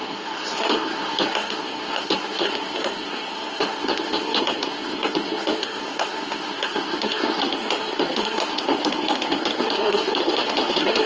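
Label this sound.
Stirling engine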